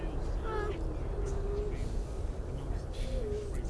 Unnamed Road, Louth, UK - grey seals soundscape ...
grey seal soundscape ... mainly females and pups ... parabolic ... bird calls from ... mipit ... skylark ... pied wagtail ... curlew ... crow ... all sorts of background noise ...
England, United Kingdom, 3 December 2019